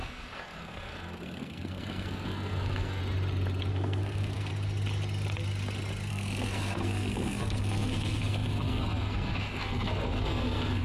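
Mountain bike rolling down a dry dirt trail and over rock: tyre noise on the ground, a steady hum from the moving bike that sets in about a second in, and a few sharp knocks and rattles from the bike over rough ground.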